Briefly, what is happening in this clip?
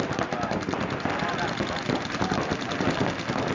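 Several paintball markers firing rapidly in long, overlapping strings of shots that make a near-continuous rattle.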